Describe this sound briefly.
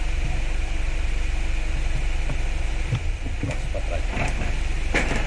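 A steady low hum runs throughout.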